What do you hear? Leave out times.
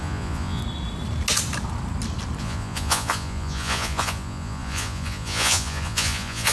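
Dry dead branches snapping.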